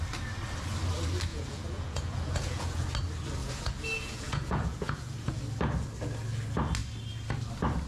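Butcher's cleaver chopping goat meat on a wooden chopping block: sharp, irregular strikes about two a second, over a steady low hum.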